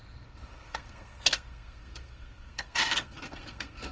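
Small plastic toy pieces being picked up and handled: a few sharp clicks and a short clatter, over a steady low hum.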